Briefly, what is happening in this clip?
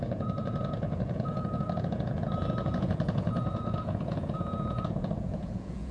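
Heavy diesel earthmoving machinery running.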